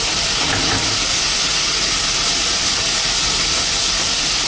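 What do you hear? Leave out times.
Diced tempe sizzling in hot oil in a frying pan, with a few knocks and scrapes of a slotted spoon and spatula against the pan.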